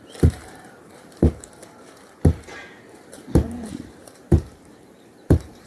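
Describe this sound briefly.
Wooden mallet pounding a heap of grain spread on a mat, to beat the grain loose.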